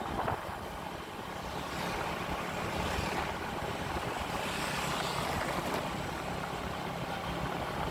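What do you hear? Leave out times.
Motorbike riding through city traffic: a steady engine and road noise.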